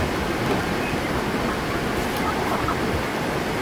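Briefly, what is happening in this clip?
Steady background hiss of room tone, with a few faint clicks scattered through it.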